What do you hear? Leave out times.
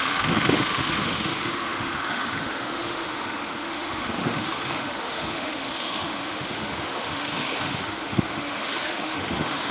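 Outrigger fishing boats' engines running steadily over the noise of breaking surf, with a few short thumps.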